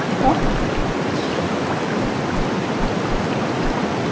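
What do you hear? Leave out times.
A dense crowd of fish thrashing at the water's surface, a steady splashing and churning.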